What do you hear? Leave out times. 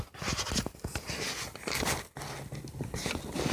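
Handling noise close to the microphone as a cardboard model box is held and moved: rustling and scraping.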